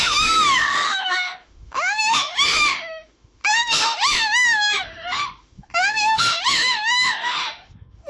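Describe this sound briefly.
Chihuahua 'talking'.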